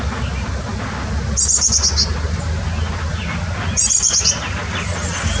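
Carolina chickadee calls: two short bursts of rapid, high-pitched notes about two seconds apart, with a fainter high series after the second.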